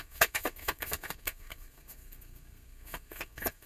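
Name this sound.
playing cards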